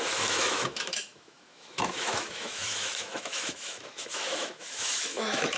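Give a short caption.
Cardboard box and its contents being handled.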